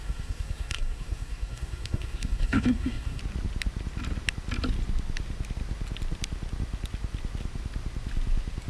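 Low, fluctuating rumble of wind on the microphone, with scattered faint clicks and ticks.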